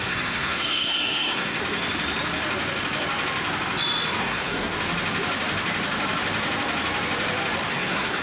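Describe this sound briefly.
Steady hiss of falling rain mixed with street traffic of motorbikes and small vehicles on a wet road, with short high horn beeps a few times.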